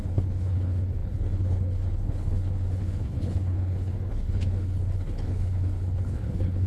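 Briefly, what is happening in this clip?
Steady low drone of a ship's engine running, throbbing in an even, slow beat.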